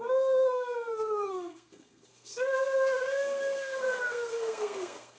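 Two long howls, each sliding down in pitch as it ends, the second one longer.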